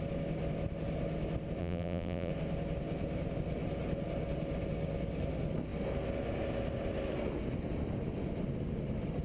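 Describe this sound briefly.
ProDrive surface-drive mud motor running steadily, pushing the jon boat along. Its engine speed shifts slightly a few times.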